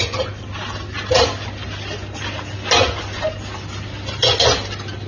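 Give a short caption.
Washed stainless-steel cups and glass mugs being set down one by one into a plastic dish rack in a sink.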